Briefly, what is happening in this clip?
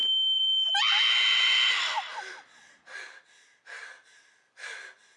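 A steady, high-pitched ringing tone slowly swells louder.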